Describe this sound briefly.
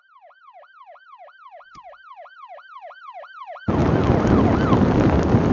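A loud bang.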